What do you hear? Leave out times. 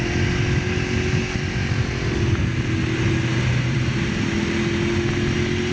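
Ducati 1098's 1099 cc L-twin engine at racing speed on track, its pitch climbing repeatedly as it pulls through the gears and falling back when the throttle closes for corners.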